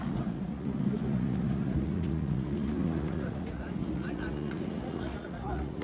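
A kabaddi raider's continuous chant, kept up without a break on one held breath. Other voices call out over it near the end.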